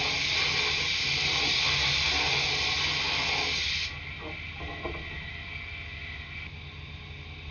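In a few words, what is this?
machining centre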